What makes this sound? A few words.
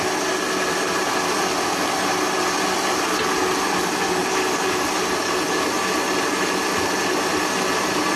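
blender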